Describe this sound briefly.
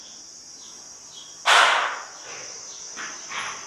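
Chalk scraping on a blackboard as a letter is written.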